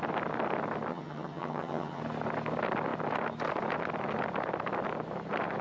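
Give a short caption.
Wind buffeting the microphone in uneven gusts over a steady low engine hum.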